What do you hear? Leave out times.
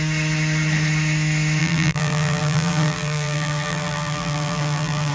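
Compressed air hissing through a tyre inflator into a large truck tyre, over a steady mechanical hum.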